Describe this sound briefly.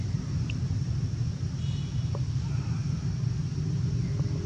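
Steady outdoor background noise.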